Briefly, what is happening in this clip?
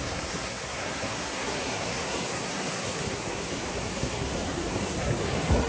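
Ocean surf washing onto a beach, a steady rush of noise, with wind buffeting the microphone.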